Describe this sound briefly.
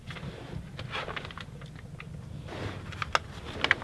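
Paper pages of an old paperback book being handled and turned: scattered dry rustles and small crisp clicks.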